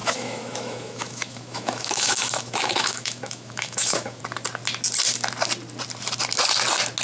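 Foil wrapper of a Magic Origins booster pack crinkling as it is handled and torn open by hand, in irregular crackling bursts that begin about one and a half seconds in.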